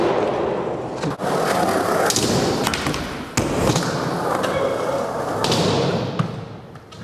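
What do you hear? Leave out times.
Skateboard wheels rolling on smooth concrete.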